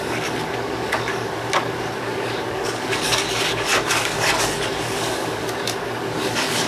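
A paper page of a coloring book being lifted and turned over, a quick papery rustle about three and a half seconds in, with a few small taps of fingers on the paper before it, over a faint steady hum.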